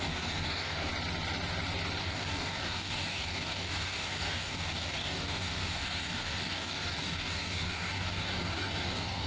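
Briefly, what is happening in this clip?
Band sawmill running steadily, its blade sawing lengthwise through a sengon log over a steady low engine hum.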